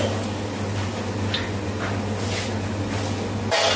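Steady hum of a commercial gas wok range, with a few faint clinks, then a loud clatter of steel kitchen utensils near the end.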